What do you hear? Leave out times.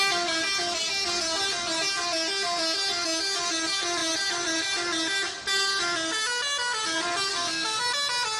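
Bus 'telolet' horn, a set of multi-tone air horns, playing a fast tune of short stepped notes.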